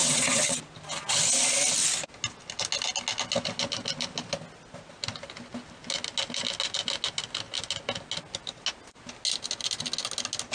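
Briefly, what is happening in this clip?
A power tool run in short bursts on the steel disc-brake blank.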